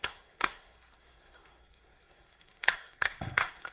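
Plastic ice-cream-cone candy container being worked open by hand: a couple of sharp plastic clicks in the first second, a quiet pause, then a few more clicks and knocks near the end.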